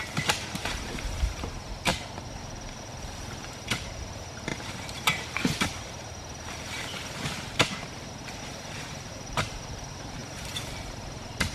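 A hoe chopping into earth, a sharp strike every second or two at an uneven pace, with a steady high insect drone behind it.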